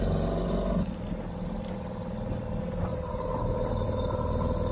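Outboard motor of an inflatable dinghy running under way. About a second in, its sound drops and settles to a quieter, steady note.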